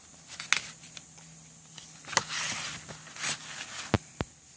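Cardboard CD sleeves and a paper booklet being handled: rustling and sliding, with scattered sharp taps and clicks. Two taps come close together a little past the middle.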